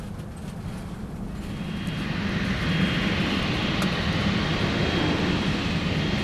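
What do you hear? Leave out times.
Airliner engines running on the runway.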